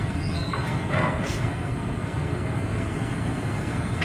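Steady low background hum with no distinct event, and a faint brief sound a little over a second in.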